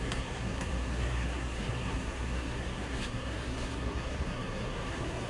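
Steady low rumble of road traffic, with a few faint sharp clicks as a knife cuts into a spiky durian husk.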